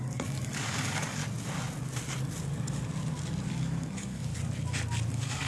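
Dry, dusty lumps of earth crushed and crumbled between bare hands: gritty crunching and crackling, with one sharp crack just under half a second in.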